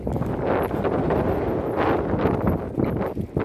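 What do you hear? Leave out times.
Hoofbeats of a ridden horse moving along a dirt trail, heard from the saddle, with strong wind buffeting the microphone.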